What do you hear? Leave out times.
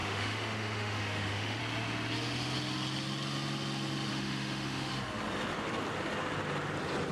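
Heavy diesel engines labouring under load as a tanker truck crawls through deep mud with a wheel loader pushing it from behind.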